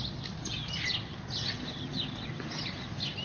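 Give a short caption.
Outdoor ambience with many small birds chirping in quick short calls, over a faint steady low background hum.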